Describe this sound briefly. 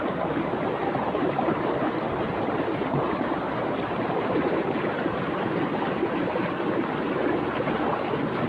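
Steady, even rushing noise, like running water, with nothing standing out from it.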